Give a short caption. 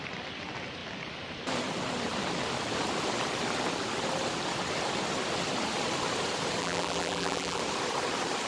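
Steady rush of fast-flowing floodwater.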